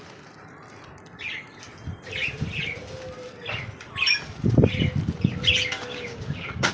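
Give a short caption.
Aviary budgerigars chirping and chattering throughout, with several low, drawn-out calls in between.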